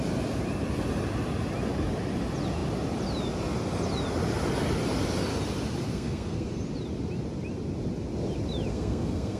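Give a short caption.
Ocean surf breaking on a beach.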